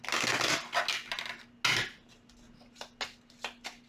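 A deck of tarot cards being handled and shuffled: rustling in the first second, a sharp snap of cards just before two seconds in, then a run of short soft clicks, about three a second.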